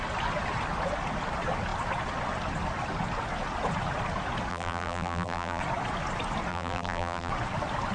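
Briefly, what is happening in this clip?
Calm lapping water, an even, unbroken wash of sound that holds steady throughout.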